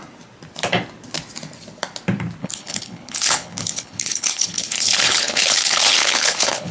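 Crinkly plastic shrink wrap being torn and peeled off a plastic blind capsule ball, starting with scattered light clicks and crackles and turning into dense, louder crinkling about halfway through.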